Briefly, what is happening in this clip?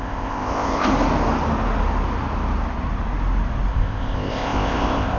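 A car driving past on the street.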